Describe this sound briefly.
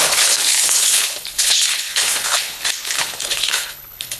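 Thin plastic sheeting crinkling and crackling in irregular bouts as a cured epoxy-and-sprinkle disc is pulled free of the wooden ring and plastic it was cast in.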